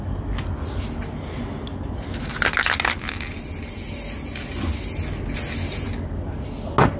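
Aerosol spray-paint can hissing in short bursts, with a loud crackle about two and a half seconds in as a pressed sheet is peeled off the wet black paint. A single sharp knock near the end as the can is set down on the table.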